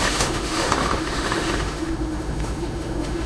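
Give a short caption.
Cumin seeds (jeera) crackling and spluttering in hot oil in a pot.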